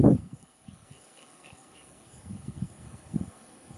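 Sri Lankan elephant feeding on grass: a loud rustling thud at the very start, then softer scuffs and thumps a couple of seconds later as its trunk and feet tear at the turf. Crickets keep up a steady high drone with a regular ticking chirp throughout.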